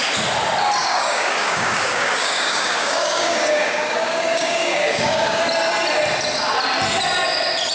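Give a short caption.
Indoor basketball game: a basketball bouncing on the court amid steady overlapping voices of players and spectators calling out, echoing in a large gym hall.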